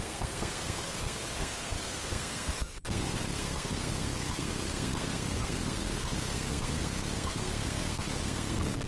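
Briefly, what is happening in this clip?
Loud, steady static hiss filling the audio track with no speech, broken by a few sharp clicks and short dropouts.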